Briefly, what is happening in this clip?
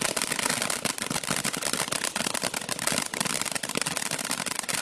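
Miracle Fireworks 'Popcorn' M341 fountain spraying sparks, with a steady hiss and dense crackling and popping from its small bursts.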